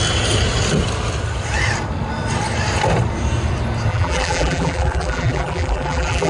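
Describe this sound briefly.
Traxxas TRX4 Bronco RC crawler climbing over rocks: the faint steady whine of its Castle 1412 brushless motor and drivetrain at crawling speed, with a handful of sharp knocks as the tyres and chassis strike stones.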